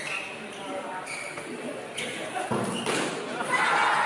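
Spectators chattering in a large indoor sports hall during a badminton rally, with a sudden loud thud about two and a half seconds in. The crowd's voices then swell into a louder reaction near the end as the point ends.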